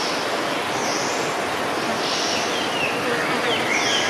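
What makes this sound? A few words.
insects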